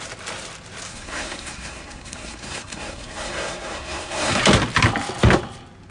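Cardboard box and plastic wrapping rustling and crinkling as packed parts are handled, then a few sharp knocks about four and a half seconds in as the box and plastic racks bump together.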